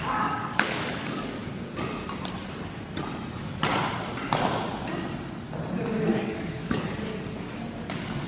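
Badminton rally: rackets striking the shuttlecock in a quick series of sharp smacks, roughly once a second, echoing in a large sports hall.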